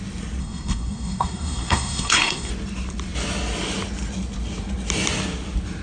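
Handling noise: two sharp clicks about one and a half seconds in, then a stretch of soft rubbing and a few lighter clicks near the end.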